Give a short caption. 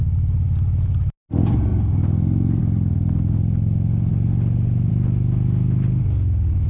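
A motorcycle engine running on the move.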